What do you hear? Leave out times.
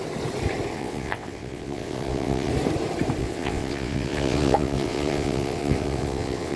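Sea waves breaking and washing over a cobblestone beach.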